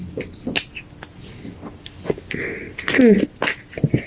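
Scattered light clicks and crinkles of a Kinder Surprise egg being unwrapped and opened by hand: the foil wrapper, the chocolate shell and the plastic toy capsule.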